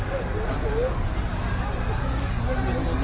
government dispatched police to deal with students, Students sit-in protest, Students do not have any weapons, tools, Occupied Executive Yuan
Riot police in violent protests expelled students, All people with a strong jet of water rushed, Riot police used tear gas to attack people and students
Binaural recordings, Sony PCM D100 + Soundman OKM II
Section, Zhōngxiào West Rd, 41號米迪卡數位有限公司, 24 March 2014, 04:45